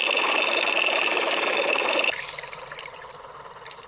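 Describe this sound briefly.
Underwater sound of a camera towed behind a boat at about 8 knots: a steady rush of water past the housing with the boat's engine and propeller whine carried through the water.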